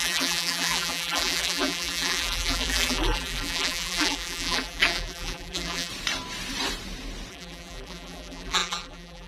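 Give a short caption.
Onion, garlic and tomato sizzling in hot oil in a wok.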